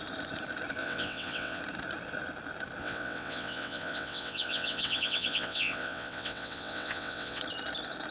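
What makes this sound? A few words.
bird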